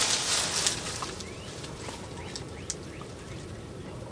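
Brief rustling for about the first second, then faint bird chirps: a few short falling notes over a quiet background.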